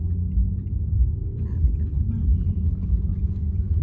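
Steady low rumble of a car being driven, heard from inside the cabin: engine and road noise.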